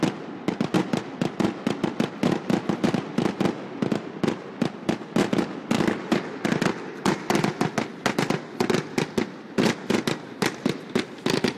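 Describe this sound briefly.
Fireworks finale.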